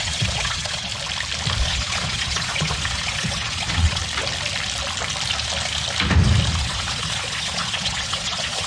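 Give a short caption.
Water from a leaking roof trickling and dripping steadily.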